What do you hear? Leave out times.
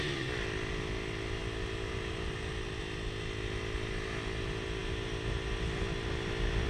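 Motorcycle engine heard from the rider's seat.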